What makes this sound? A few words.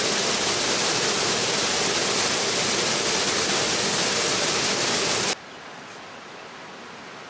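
waterfall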